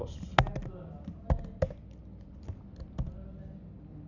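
Computer keyboard keys being struck irregularly while code is typed, a scattering of sharp clicks with a few louder strikes, the loudest about half a second in.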